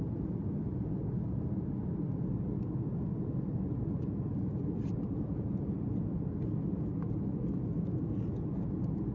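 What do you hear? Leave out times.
Steady cabin noise inside a Boeing 737 MAX in flight: a low, even rumble of engines and airflow, with a few faint paper rustles and clicks as the in-flight literature is handled.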